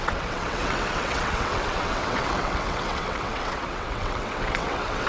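Steady rushing of wind and water, with wind buffeting the microphone in a low rumble.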